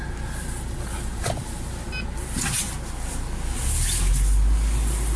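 UAZ Patriot's ZMZ Pro petrol engine running as the SUV creeps along at parking speed, heard from inside the cabin. The low rumble grows louder about four seconds in, and there is a single sharp click about one and a half seconds in.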